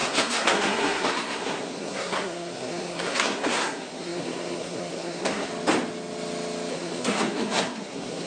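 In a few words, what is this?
metal door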